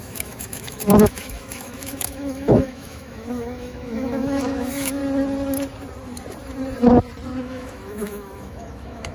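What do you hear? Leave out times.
A swarm of bees buzzing steadily around their nest in a brick wall, the buzz wavering in pitch as bees fly close past. Several sharp knocks stand out above the buzz as the loudest sounds.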